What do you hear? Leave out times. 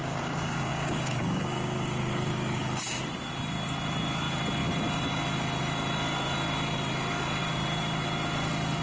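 Kohler Command 20 hp twin-cylinder gas engine of a Terramite T5C backhoe running steadily while the backhoe boom and bucket are worked, with a few brief clunks.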